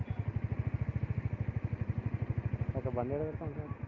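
Motorcycle engine running at low speed in slow traffic, a steady, rapid pulsing beat. A voice speaks briefly about three seconds in.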